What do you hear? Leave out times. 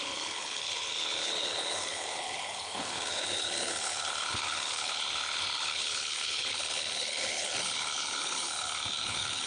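Electric shearing handpiece running steadily as its comb and cutter clip through an alpaca's fleece, with a few faint knocks along the way.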